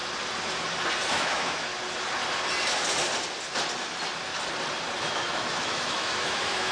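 Liebherr R964 crawler excavator running as its bucket tips demolition rubble into a dump truck's bed. A loud rumbling clatter of falling debris peaks a little past halfway, with a shorter burst a little over a second in.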